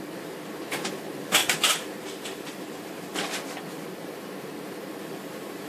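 Whiteboard marker writing on a whiteboard: a few short scratchy strokes and taps, a quick run of them about one and a half seconds in and another pair near three and a half seconds, over a steady background hum.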